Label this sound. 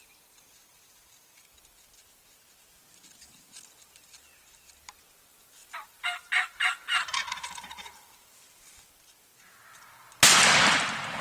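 turkey, shotgun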